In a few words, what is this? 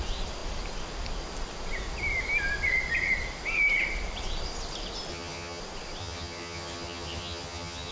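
songbird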